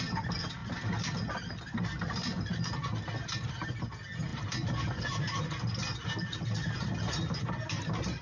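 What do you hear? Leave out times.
Team of Percheron draft horses pulling a wagon at a walk: hooves clopping on the grass-and-dirt track, harness and trace chains clinking, and the wagon rumbling along behind.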